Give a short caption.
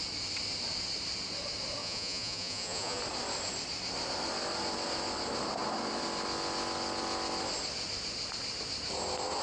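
Insects shrilling steadily in a high, continuous buzz.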